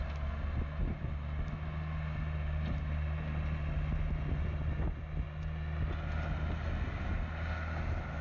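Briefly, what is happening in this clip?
Caterpillar 226 skid-steer loader's 58 hp Cat 3024C diesel engine running steadily as the machine drives and turns, with tyres crunching and clattering over gravel.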